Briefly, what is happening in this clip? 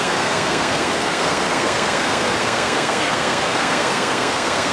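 Steady, even outdoor hiss of open-air ambience.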